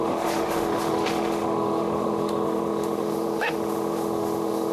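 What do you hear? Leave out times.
Polaris Sportsman 850's parallel-twin engine idling steadily.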